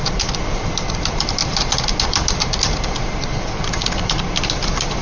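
Computer keyboard typing: quick, irregular runs of key clicks with a pause of about a second past the middle, over a steady low hum.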